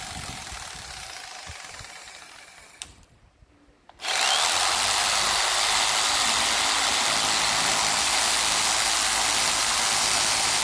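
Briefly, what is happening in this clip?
Electric jigsaw running with a sanding attachment in place of the blade, the reciprocating sanding stick rubbing against the edge of a wooden block.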